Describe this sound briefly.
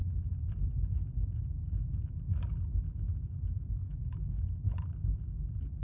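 Car cabin road noise while driving, a steady low rumble.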